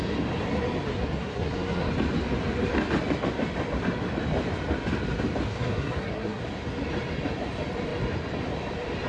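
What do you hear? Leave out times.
A freight train's tank cars roll steadily past at close range: a continuous rumble of steel wheels on rail, with the wheels clacking over the rail joints throughout.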